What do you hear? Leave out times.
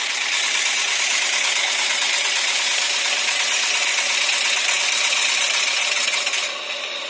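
PM Research No. 7 model steam engine running steadily under steam from a copper boiler, a loud even hiss with a fast mechanical patter.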